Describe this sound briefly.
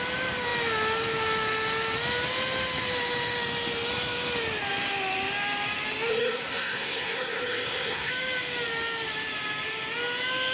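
Motor of a portable on-site crankpin machining tool running continuously.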